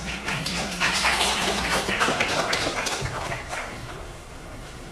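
A small audience clapping, a dense patter of hand claps that builds in the first second or two and dies away about four seconds in.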